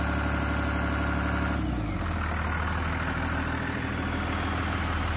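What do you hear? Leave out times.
Cummins ISB 5.9-litre inline-six turbo diesel idling, with its pitch shifting slightly a few times.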